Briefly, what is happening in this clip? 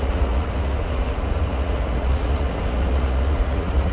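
Ride noise inside a moving GSRTC luxury bus: a steady low rumble of engine and tyres on the road, with a few light rattles and ticks.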